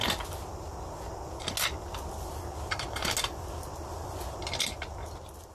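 Short metallic clicks and clinks, about four of them spread a second or so apart, as new steel bolts are handled and fitted by hand into a motorcycle engine's clutch cover.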